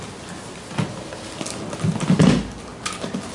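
Camel-hide straps of a tabla being hauled tight by hand: scattered creaks, rubs and soft knocks from the straps and drum shell, loudest in a cluster a little under two and a half seconds in.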